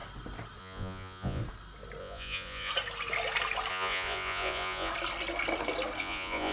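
Water poured from a stainless steel kettle into an aluminium saucepan: a steady splashing stream that starts about two and a half seconds in, with a faint tone slowly sinking in pitch under it.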